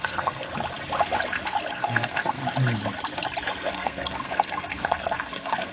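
Water from the pond pump's outlets splashing and trickling steadily into a small tub pond, with a sharp click right at the start.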